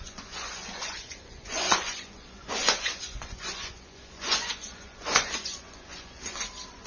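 Rubber boots stepping on a soaked rug and wet floor: separate wet footsteps, about one a second.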